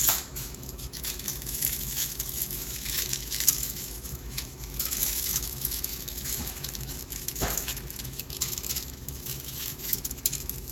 Sound effects > Natural elements and explosions
Tree branches break.